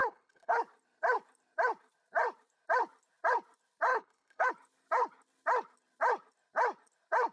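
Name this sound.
dog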